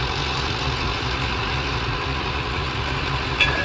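An engine running steadily at idle, a low pulsing hum, with one short click near the end.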